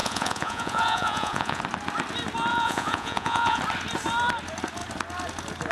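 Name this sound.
paintball marker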